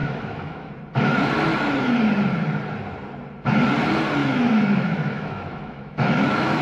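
Ninja CT680 1200-watt motor base driving the empty food-processor bowl on an automatic pulsing program: the motor kicks in sharply about every two and a half seconds, three times here. Each pulse rises briefly in pitch, then sinks and fades as the motor slows before the next one.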